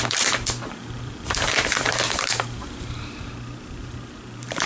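Plastic bag of cheese curds crinkling as it is handled, in two spells of rustling in the first half and a brief crinkle near the end.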